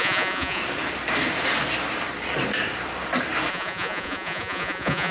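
A cooking utensil stirring in a skillet on the stove, with a few sharp clinks against the pan and its lid over a steady low hiss.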